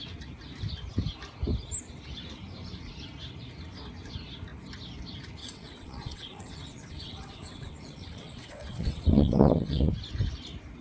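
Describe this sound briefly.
Mountain chickadees calling over and over with short high chips and notes. Several low whooshes cut in.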